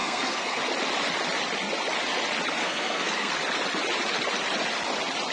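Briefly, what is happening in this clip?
Shallow, fast stream rushing and burbling over rocks: a steady noise of running water that never lets up.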